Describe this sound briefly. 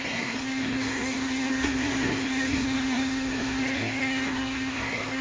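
Xiaomi Vacuum Mop Pro 2 Plus robot vacuum running at turbo suction while mopping a parquet floor: a steady motor hum with airy fan noise.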